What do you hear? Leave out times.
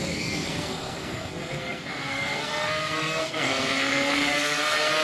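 Yamaha RX-King single-cylinder two-stroke motorcycle accelerating hard, its engine pitch climbing through the gears.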